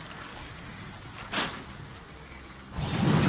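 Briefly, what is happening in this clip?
Vertical packing machine working.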